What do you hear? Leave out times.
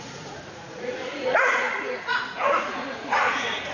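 A dog barking and yipping excitedly, in repeated short high-pitched calls, echoing in a large indoor arena, over background chatter.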